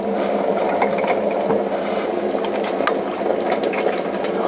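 Tap water running over hands into a stainless steel sink during handwashing, a steady rush of water, with one sharp click about three seconds in.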